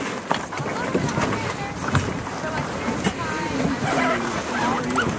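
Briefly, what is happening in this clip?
Indistinct talk from the sailboat's crew over a steady rush of water and wind. A few sharp clicks cut through.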